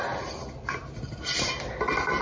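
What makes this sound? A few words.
water bottle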